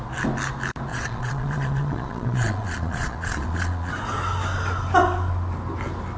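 A husky panting hard through a wide-open mouth, in fast, raspy, gasping breaths, several a second. About four and a half seconds in comes a short sound that drops in pitch.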